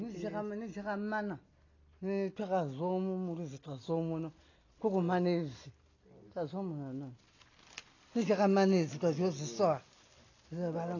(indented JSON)
{
  "title": "BaTonga Museum, Binga, Zimbabwe - Janet and Luyando - colours of beets...",
  "date": "2012-11-12 11:40:00",
  "description": "…. during our following conversation, Janet is putting on various artifacts and parts of a bride’s beets costume while she’s explaining and telling stories of rituals and customs.… towards the end of this long real-time take, she mentions also the women’s custom of placing red beets on the bed, indicating to her husband that she’s in her menstrual cycle … (this is the image that you can hear the painter Agness Buya Yombwe in Livingstone refer to…)\n(in ChiTonga with summary translations)",
  "latitude": "-17.62",
  "longitude": "27.35",
  "altitude": "609",
  "timezone": "Africa/Harare"
}